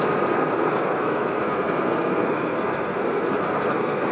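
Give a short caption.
Steady road and engine noise inside a truck cab on the highway, fading slowly as the truck slows down. Later a faint, regular ticking sounds over it.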